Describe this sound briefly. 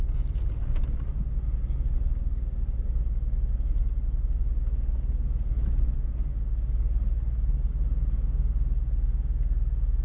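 Jeep engine's steady low rumble while crawling slowly over rock, heard from inside the cab.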